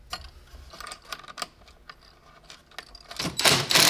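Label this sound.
nuts and bolts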